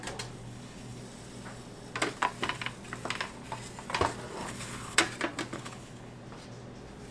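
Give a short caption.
Metal pans and kitchen tools clattering and knocking at irregular intervals, over a steady low machine hum.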